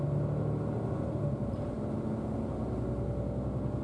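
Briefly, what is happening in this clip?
Cabin sound of a 2005 Mercedes-Benz Citaro O 530 city bus under way: steady diesel engine and drivetrain drone with road noise.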